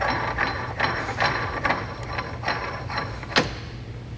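Stemco ProTorque spindle nut being spun on by hand along the axle spindle threads: a run of soft, uneven metallic clicks and scrapes, roughly two to three a second, with one sharper click about three and a half seconds in.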